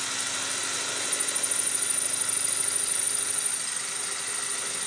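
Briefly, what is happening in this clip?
Power drill running steadily with a 7/32-inch bit, drilling out the plug over a Mikuni carburetor's idle mixture screw.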